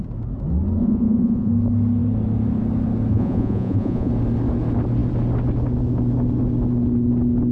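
Bass boat's outboard motor throttling up, its pitch climbing quickly in the first second, then running at a steady high pitch as the boat gets under way, with wind noise on the microphone.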